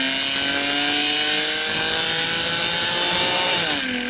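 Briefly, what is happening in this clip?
BMW F82 M4's twin-turbo inline-six, breathing through a Fi Exhaust valvetronic catback and catless downpipes, accelerating hard through the gears. Its pitch climbs steadily in each gear and drops sharply at each upshift, several times over.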